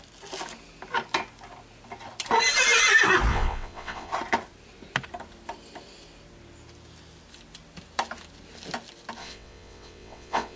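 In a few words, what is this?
horse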